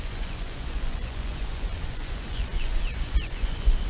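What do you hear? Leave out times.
Birds chirping.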